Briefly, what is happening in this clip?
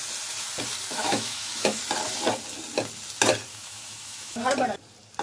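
A metal slotted spoon scrapes and clinks against a metal kadhai, stirring a masala of onion, spices and karela peel and seed as it fries, with a light sizzle underneath.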